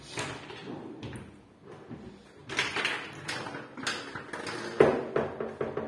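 Laminated wooden wardrobe doors being swung open on concealed hinges: a run of knocks and rattles from the doors and handles, the sharpest near the end.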